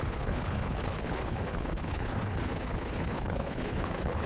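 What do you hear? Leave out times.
Steady drone of an aircraft engine with a constant hum, heard from aboard the aircraft.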